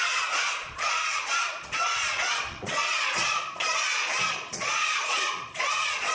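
A class of children shouting and cheering, in a chant that breaks about once a second.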